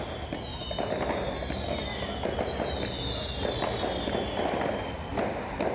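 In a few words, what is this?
race car engine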